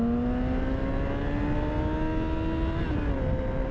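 Yamaha sport bike engine accelerating, its pitch climbing steadily, then dipping about three seconds in and holding level. Wind rushes over the microphone throughout.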